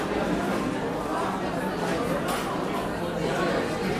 ITÜ Architechture bldg survey, Cafeteria
sonic survey of 18 spaces in the Istanbul Technical University Architecture Faculty
6 March 2010